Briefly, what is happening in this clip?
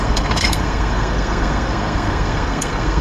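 Light metallic clicks and clinks of steel crankcase screws being set into the holes of a Voskhod motorcycle engine's joined crankcase halves. About ten faint taps come scattered through.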